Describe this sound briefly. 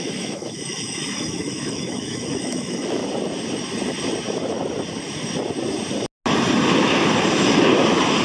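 F/A-18 Hornet jet engines running on the flight line.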